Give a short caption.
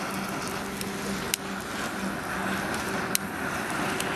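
Charcoal briquettes catching fire in a stainless fire stand: a hiss of flame that grows steadily louder, with scattered sharp crackles.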